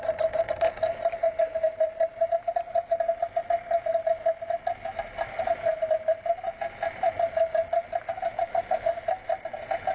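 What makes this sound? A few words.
underwater noise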